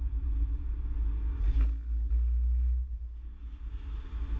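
Car engine and road rumble heard from inside the cabin of a car driven fast on a race track, deep and continuous. There is a brief knock about two seconds in, and the engine note holds steady for about a second before easing off.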